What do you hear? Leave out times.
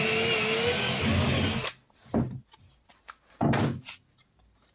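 Bench drill press boring holes through a Kydex sheet.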